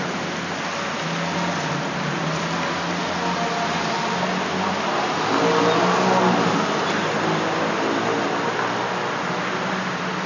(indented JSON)
{
  "title": "Myrtle Av/Fresh Pond Rd, Queens, NY, USA - Traffic in Myrtle Av/Fresh Pond Rd",
  "date": "2022-03-12 16:50:00",
  "description": "Sounds of traffic at the intersection between Fresh Pond Road and Myrtle Avenue.",
  "latitude": "40.70",
  "longitude": "-73.89",
  "altitude": "25",
  "timezone": "America/New_York"
}